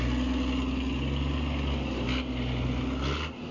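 Nissan Navara pickup's engine working hard under steady load as it tows a stuck truck out of the mud on a rope. It holds a steady pitch, then eases off about three seconds in.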